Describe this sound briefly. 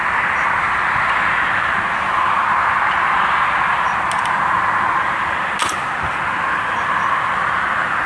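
A steady rushing outdoor background.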